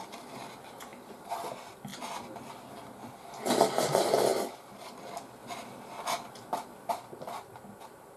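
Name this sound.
slurping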